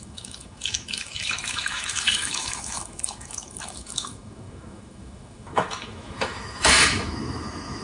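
Water poured from a glass measuring cup into a saucepan of rice cakes and fish cakes, splashing for about three and a half seconds. A couple of light clicks follow, then one loud sharp click near the end, after which a faint steady hiss remains.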